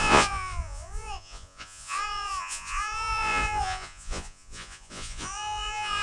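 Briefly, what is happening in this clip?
Repeated high-pitched, drawn-out cries, about five in all, each rising and falling in pitch, from a young animal or an infant.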